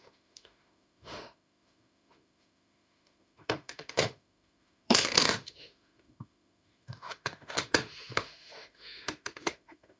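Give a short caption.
Close-up handling noises of makeup being applied: scattered clicks and taps of brushes and makeup containers.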